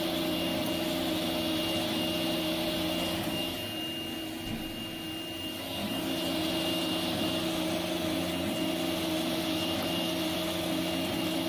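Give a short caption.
FDM 3D printer running a print.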